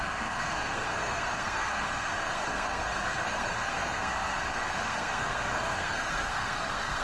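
Hot air rework station blowing a steady hiss of hot air onto a circuit board, reflowing solder paste on its pads, with a faint steady whine in the air flow.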